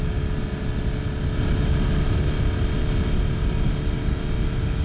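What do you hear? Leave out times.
BMW R1150GS Adventure's flat-twin boxer engine running at road speed under a steady rush of wind on the microphone.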